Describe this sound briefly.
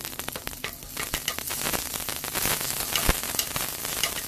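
Onion slices and whole spices sizzling in hot oil in a non-stick frying pan as they are stirred, with sharp taps against the pan.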